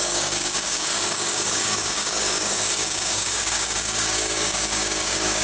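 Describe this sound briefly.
Twin turboprop engines of a de Havilland Canada DHC-6 Twin Otter floatplane, heard from inside the cabin: a loud, steady engine drone with a high turbine whine as it taxis on the water.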